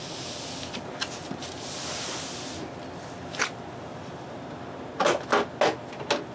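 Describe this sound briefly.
Back cover of a Dell OptiPlex 9020 all-in-one being worked loose by hand: a few scattered clicks and a short rubbing sound.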